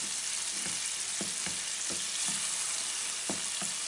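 Shrimp sizzling in hot oil in a frying pan, stirred with a wooden spatula that knocks and scrapes against the pan at irregular intervals over the steady sizzle.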